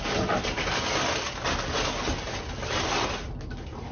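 Paper crinkling and rustling as packing paper is pulled and handled inside a new sneaker, dense and crackly, dying down after about three and a half seconds.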